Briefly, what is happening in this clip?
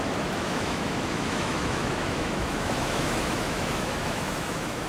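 Sea waves washing in a steady rush of noise, with wind.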